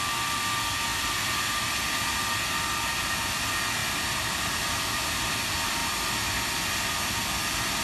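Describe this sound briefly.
Rolls-Royce Trent 895 turbofan on a Boeing 777 running steadily in a ground engine run: a loud, even rush of jet noise with a steady high whine running through it.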